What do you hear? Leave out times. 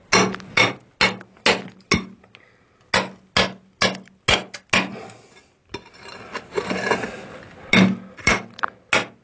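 Steel bar hammering against bedrock to chip off rock samples.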